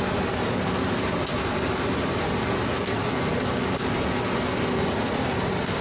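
Open fire of dry stalks burning under a bonito loin on a wire grill: a steady rushing noise with about half a dozen sharp, irregular crackles.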